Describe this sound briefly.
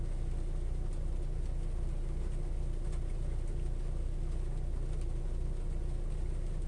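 Car engine idling, a steady pulsing low rumble heard inside the cabin.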